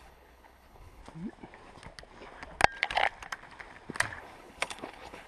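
Dense, dry scrub being pushed through on foot: twigs and branches snapping and scraping past, and footsteps crunching on leaf litter and loose stones, with one sharp crack about two and a half seconds in.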